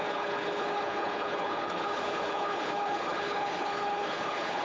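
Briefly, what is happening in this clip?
Napkin paper folding machine running.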